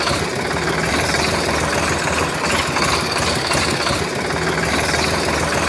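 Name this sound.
soundtrack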